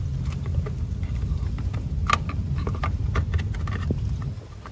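Small clicks and light metallic taps of a replacement intake manifold runner control unit being set into place by hand and its bolts started, with one sharper click about two seconds in.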